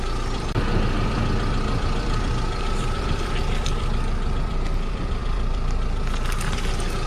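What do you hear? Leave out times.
A car engine idling while the tyre rolls slowly over small plastic dice, crushing them with clusters of sharp cracks and clicks.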